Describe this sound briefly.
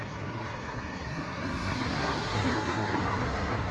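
Road traffic: a vehicle passes.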